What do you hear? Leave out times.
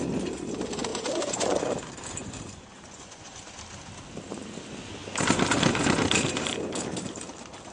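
Wind buffeting the microphone of a handheld camera in several loud gusts while riding a chairlift, over a low mechanical rumble from the lift.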